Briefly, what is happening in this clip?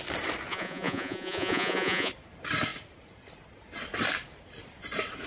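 Digging and scraping in stony, gravelly soil, with stones clinking against a metal trowel, as a plant is pulled up by its roots.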